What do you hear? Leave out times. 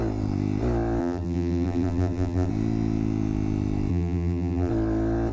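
Honda Monkey's single-cylinder engine, bored out to 181cc with a Kitaco kit, running under way as the bike is ridden. The revs climb and drop several times with throttle and gear changes.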